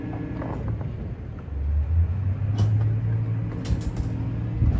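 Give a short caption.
A nearby engine running steadily with a low hum, its speed stepping up and down several times. Scattered sharp clicks and knocks cut across it.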